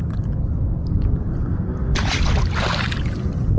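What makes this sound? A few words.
fish splash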